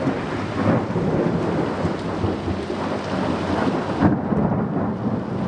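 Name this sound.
thunderstorm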